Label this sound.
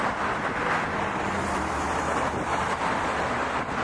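traffic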